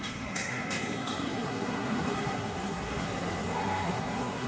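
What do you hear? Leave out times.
Pierce tower ladder fire truck's diesel engine running as it pulls out.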